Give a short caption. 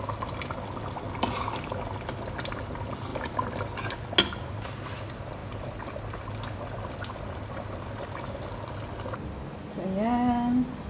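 Thick goat stew being ladled from a pot with a metal ladle: liquid pouring and dribbling over a steady background hum.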